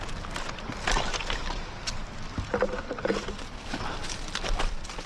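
A plastic rubbish bag rustling and crackling as it is handled, with irregular knocks and crunches of beach stones and driftwood.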